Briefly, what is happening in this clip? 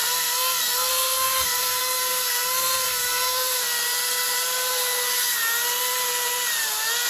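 Makita DUC405Z 36 V cordless chainsaw cutting into a tree stump: a steady electric whine, its pitch dipping briefly as the chain bites into the wood.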